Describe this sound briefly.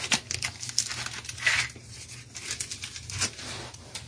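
Packaging being torn open and unwrapped by hand: crinkling and tearing of wrapping in irregular bursts.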